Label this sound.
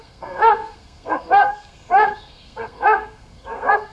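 dog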